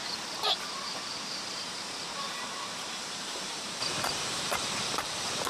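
Insects chirring steadily, with a short squeak about a second in. From about four seconds in, a hand tool strikes the ground in a steady run of sharp chops, about two a second, as someone works the garden soil.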